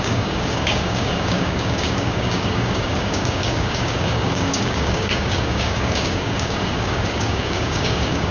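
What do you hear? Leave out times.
Rain falling steadily on a tiled rooftop terrace: an even hiss, with sharp ticks of nearby drops scattered through it.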